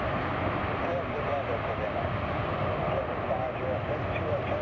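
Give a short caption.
An Airbus A350-900 airliner's Rolls-Royce Trent XWB engines as it touches down and rolls out.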